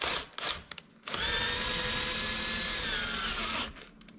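Cordless drill boring a 0.257-inch hole into a soft cast Powerglide transmission pump body. It gives two short trigger bursts, then runs steadily for about two and a half seconds, sagging slightly before it stops, with a couple of quick blips near the end.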